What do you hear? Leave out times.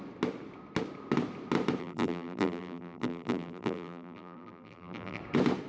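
Fireworks display.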